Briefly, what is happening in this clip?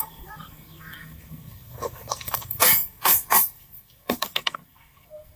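Sharp knocks and taps of a hand tool working at the base of a satellite-dish pole on a masonry wall.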